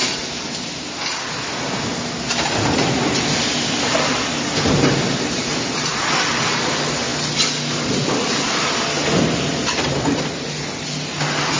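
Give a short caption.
A line of mechanical stamping presses working sheet metal.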